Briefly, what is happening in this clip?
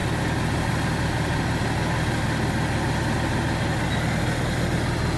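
Rice combine harvester's engine running steadily, an even low drone that holds the same speed throughout.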